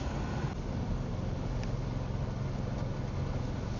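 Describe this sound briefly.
Vehicle engines running steadily, from trucks and a road roller, with street traffic passing. A few short knocks are heard.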